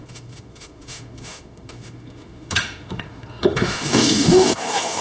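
A small brush scrubbing a stainless steel mesh air fryer basket in quick strokes. About two and a half seconds in, the tap comes on and water splashes steadily over the basket into a stainless steel sink.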